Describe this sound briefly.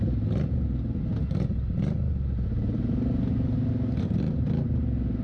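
Can-Am Outlander 400 XT ATV engine running under changing throttle, its pitch rising and falling.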